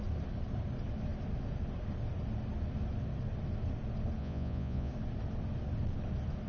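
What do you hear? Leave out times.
Loud, steady rumble of a bus on the move heard from inside the cabin: engine and road noise.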